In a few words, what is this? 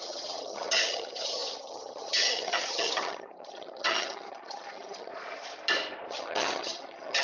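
spatula and pot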